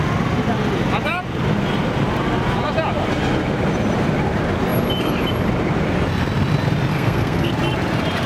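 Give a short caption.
Busy city street ambience: a steady din of traffic and a crowd's voices.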